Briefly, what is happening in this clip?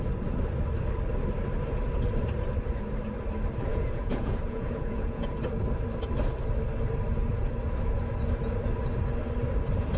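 Steady riding noise from a moving bicycle: low rumble of tyres and wind on the microphone, with scattered rattling clicks and a faint steady hum.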